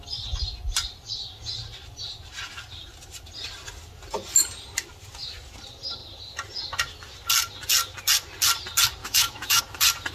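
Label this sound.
ratchet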